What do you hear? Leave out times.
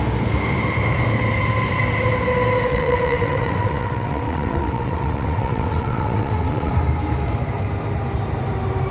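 Inside an MTR M-Train electric carriage: the traction motors' whine falls slowly in pitch through several tones as the train slows under electric braking. Underneath runs a steady low rumble of the wheels on the track.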